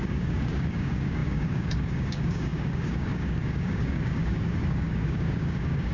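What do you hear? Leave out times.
Jet airliner cabin noise in flight: a loud, steady, low rush of engines and airflow.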